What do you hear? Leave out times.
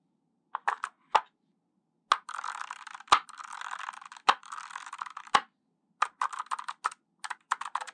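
Small magnetic metal balls clicking and snapping against each other as they are handled and pressed into rows.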